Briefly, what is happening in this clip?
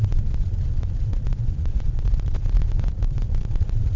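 Car driving slowly on a rough forest road, heard from a dashcam inside the cabin: a steady low rumble of road and engine noise.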